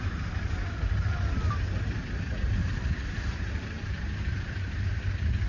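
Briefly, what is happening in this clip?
Safari vehicle's engine idling with a low, steady rumble.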